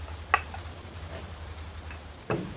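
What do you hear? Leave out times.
Light metal clicks and taps as a lathe's stepped cone pulley and gear assembly is handled and worked into the headstock.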